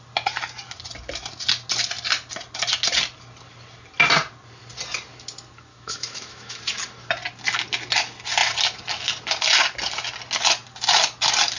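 Wooden spoon scraping roasted tomato slices off a foil-lined tin into a plastic food processor bowl, with crackly scraping and rustling in two long stretches. A single sharp knock comes about four seconds in.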